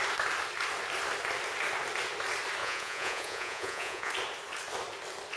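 Audience applauding, loud at first and slowly dying away near the end.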